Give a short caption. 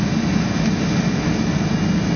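Boeing 737-200's Pratt & Whitney JT8D turbofan engines heard from inside the cabin, running steadily at low power with a deep hum.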